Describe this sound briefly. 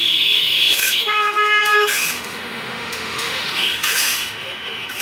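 Vehicle horns honking in street traffic.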